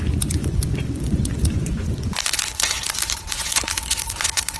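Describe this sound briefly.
Wood fire crackling and popping.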